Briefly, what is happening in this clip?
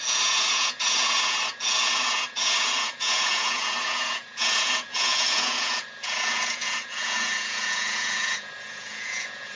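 A turning tool or abrasive scraping against wood spinning on a lathe: a steady rasping hiss with a faint steady whine, broken by many short gaps.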